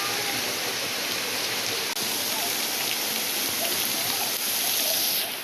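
Waterfall water falling as a thin curtain of streams and drops from a rock overhang and splashing on the rocks: a steady rush like heavy rain, dropping a little in level near the end.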